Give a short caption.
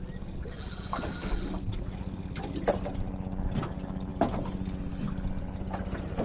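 A fishing reel is being wound during the fight with a kingfish, among the knocks, water and wind noise of a small boat on open water, with a steady low hum underneath.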